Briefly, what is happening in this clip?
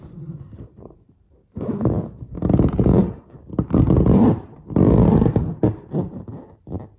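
Latex balloons handled by hand. First a long squelch as liquid slime glue is squeezed out through a balloon's neck into a glass bowl. After a quiet stretch with a few faint clicks comes a run of loud, uneven rubbing as hands squeeze and rub an inflated latex balloon.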